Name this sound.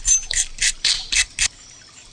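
aerosol spray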